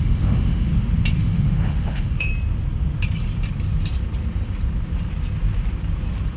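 Several light metallic clinks, one with a brief ring, as a thin metal strip is handled against a steel anvil, over a low steady hum.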